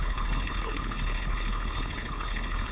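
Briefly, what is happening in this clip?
Outboard motor idling steadily: a constant low rumble with a fixed hum above it.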